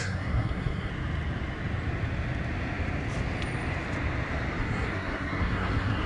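Distant road traffic: a steady low rumble with a faint hiss over it, and a brief high chirp just after the start.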